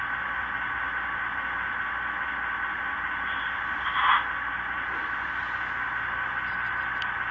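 QSI DCC sound decoders in brass model DD35 diesel locomotives playing a simulated diesel engine idle through their small speakers: a steady, thin, hissy sound with no bass. A brief louder sound stands out just before four seconds in.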